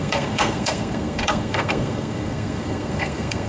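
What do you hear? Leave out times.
Scattered sharp metallic clicks and clinks, about a dozen at irregular intervals, from a hand tool and parts being handled against metal fittings in a car's engine bay.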